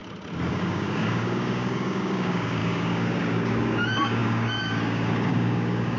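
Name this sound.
tractor engine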